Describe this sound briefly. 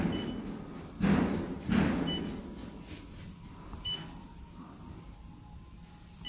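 Touchscreen control panel of a UV phototherapy unit beeping as its buttons are pressed.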